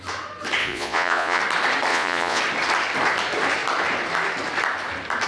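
Audience applauding, a dense patter of many hands clapping that builds about a second in and fades near the end.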